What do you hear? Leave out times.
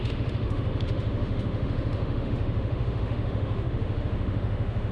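A motorcycle engine idling and pulling away at low speed, a steady low engine note close to the bike-mounted camera.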